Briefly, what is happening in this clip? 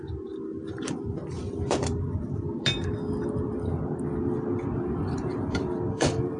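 Pliers and tools clicking and tapping against a small 3D-printed bullet mold as it is worked open to free a cast lead bullet.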